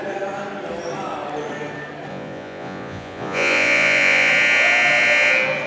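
Gymnasium scoreboard buzzer sounding one steady, harsh tone for about two seconds, starting about three and a half seconds in, signalling the end of halftime. Faint crowd chatter before it.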